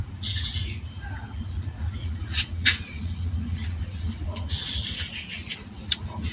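Steady high-pitched insect trill, like a cricket, over a low background hum, with a few faint clicks.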